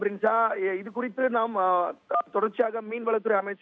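A reporter speaking in Tamil over a telephone line, with the thin, narrow sound of a phone call.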